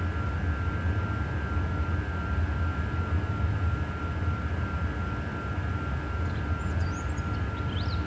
Onde Stationnaire crée par le Local d'alimentation électrique du bâtiment
Une onde stationnaire est le phénomène résultant de la propagation simultanée dans des sens opposés de plusieurs ondes de même fréquence et de même amplitude, dans le même milieu physique, qui forme une figure dont certains éléments sont fixes dans le temps. Au lieu d'y voir une onde qui se propage, on constate une vibration stationnaire mais d'intensité différente, en chaque point observé. Les points fixes caractéristiques sont appelés des nœuds de pression.
France métropolitaine, France, 6 May 2021